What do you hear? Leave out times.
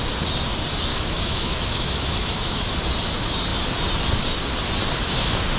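Insects calling in the summer forest, a rapid pulsing chirp that comes and goes, over a steady low rush of noise.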